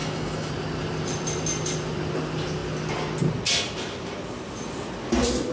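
Bottle-filling machine running with a steady hum while a plastic oil bottle fills, cutting off about halfway through. Then come two knocks of hollow plastic bottles being moved and set down on the steel table.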